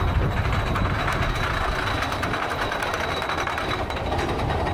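Big Thunder Mountain Railroad mine-train roller coaster running along its track: a steady rumble with rapid fine clatter from the wheels and rails, and a thin steady high tone from about half a second in.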